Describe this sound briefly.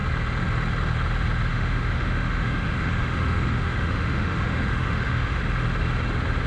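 A vehicle's engine running steadily at an even speed throughout.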